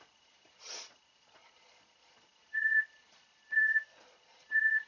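Workout interval timer beeping three times, one short high beep a second, counting down the end of a rest break.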